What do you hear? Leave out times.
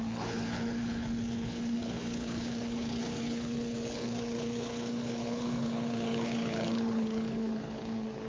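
Diesel pickup truck engine held at high revs under heavy load while dragging a truck-pulling sled.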